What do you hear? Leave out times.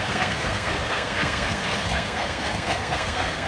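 O gauge model steam locomotive, a 4-6-4 Hudson, running steadily on three-rail track.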